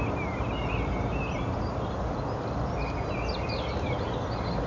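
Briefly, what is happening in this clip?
Small songbirds chirping and twittering over a steady background hiss of rural ambience.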